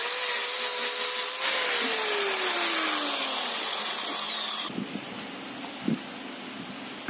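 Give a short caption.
Angle grinder grinding down a weld bead on a sheet-steel fuel tank, its motor whine steady under load.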